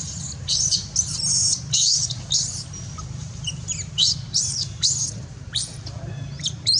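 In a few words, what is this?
monkey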